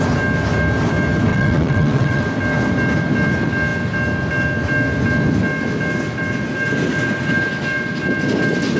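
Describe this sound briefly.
Freight train of covered hopper cars rolling past: wheels rumbling and clacking over rail joints.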